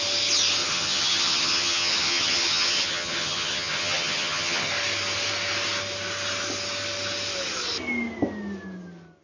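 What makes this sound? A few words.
vacuum cleaner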